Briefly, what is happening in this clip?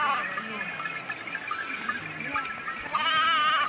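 Flock of sheep and goats bleating, many calls overlapping at different distances.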